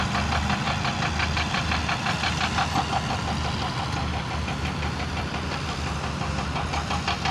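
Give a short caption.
Earthmoving machinery's diesel engines running steadily at work.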